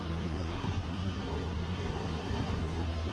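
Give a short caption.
American Champion Super Decathlon's four-cylinder piston engine and propeller droning steadily, heard inside the cockpit in flight.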